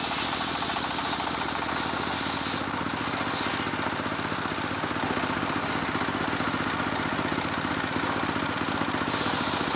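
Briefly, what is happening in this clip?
Engine-driven home-built circular saw (serkel) ripping lengthwise through a medang log, a steady engine drone under the blade's cutting noise.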